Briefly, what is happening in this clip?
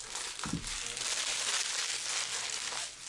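Foil trading-card pack wrappers being crumpled and handled, a busy crinkling crackle.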